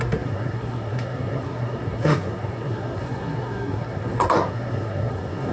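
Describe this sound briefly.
Ceramic dishes clinking as they are handled and set down, a few separate knocks.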